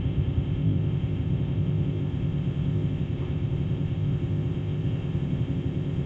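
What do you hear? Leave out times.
Steady electrical hum and low rumble with a buzz of many evenly spaced steady tones.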